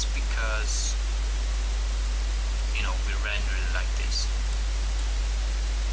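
A loud, steady low electrical hum with hiss under it, the noise floor of a home microphone recording. There are a few brief, faint voice sounds just after the start and again about two and a half seconds in.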